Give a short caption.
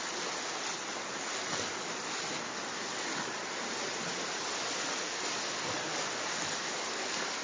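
Steady rushing noise of heavy rain and floodwater.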